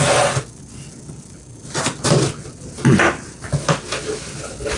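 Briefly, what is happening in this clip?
A cardboard shipping box being opened by hand.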